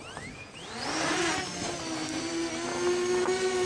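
Parrot Anafi quadcopter's motors and propellers spinning up for an automatic takeoff, a rising whine that levels off after about a second and a half into a steady hovering hum. A single click sounds near the end.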